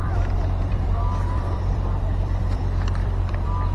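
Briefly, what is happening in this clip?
Steady low outdoor rumble.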